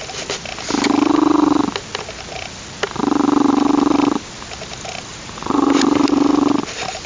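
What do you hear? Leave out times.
Lynx point Siamese cat purring.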